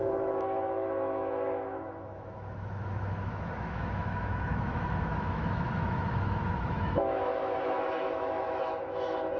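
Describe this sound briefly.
Norfolk Southern diesel freight locomotive approaching and sounding its horn, several notes at once, in the long, long, short, long grade-crossing pattern.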